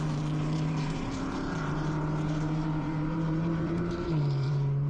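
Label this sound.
car engine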